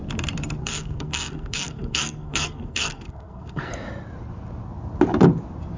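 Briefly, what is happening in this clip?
Ratchet wrench with a 10 mm socket clicking as the nut on the rear wiper arm's pivot is undone.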